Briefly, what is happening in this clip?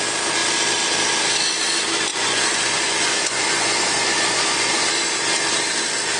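Wood lathe running with a steady hum while a hand-held turning tool scrapes and cuts the spinning wooden blank.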